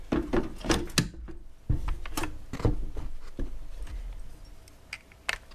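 Irregular clicks and knocks of hard plastic as an M12 battery pack is fitted into a Milwaukee M12 Fuel cordless circular saw and the saw is turned over in the hands.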